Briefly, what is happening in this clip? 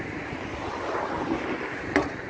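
Street ambience with passing traffic and wind on the microphone.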